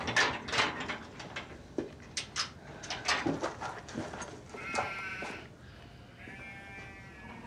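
Sheep or goat bleating: three drawn-out bleats in the second half. Before them, a run of loud scuffling knocks and clicks.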